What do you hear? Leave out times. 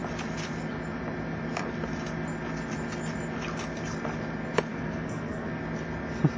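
A puppy and a person's flip-flops scuffing and crunching on gravel during play, with a few sharp clicks over a steady low hum.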